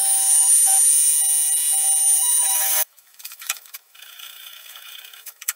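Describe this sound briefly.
Milling machine end mill cutting a slot through a metal sword guard: a steady high-pitched whine with pulsing tones.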